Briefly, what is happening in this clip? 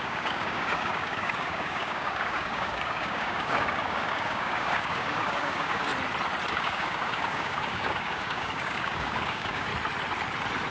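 A dense school of fish thrashing at the water's surface, giving a continuous churning splash and gurgle.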